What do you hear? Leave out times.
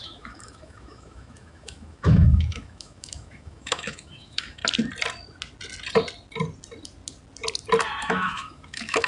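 Small wild birds at a feeder: many quick pecking taps and clicks on seed, with a few chirps.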